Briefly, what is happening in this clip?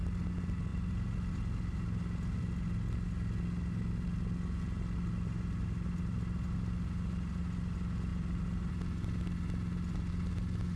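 Light helicopter's engine and rotor running steadily, heard from inside the cabin as it moves low over the runway: a constant drone with a strong low hum and fainter higher whines.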